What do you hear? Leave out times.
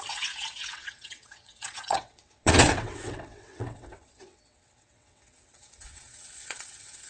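Milk poured in a stream into a stainless steel saucepan, splashing and frothing as the pan fills.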